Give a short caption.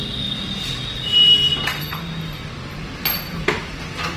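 Scattered metallic clinks and knocks of hand tools on motorcycle parts during dismantling, over a steady low hum.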